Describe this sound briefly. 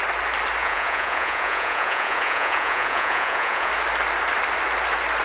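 Large audience giving a standing ovation.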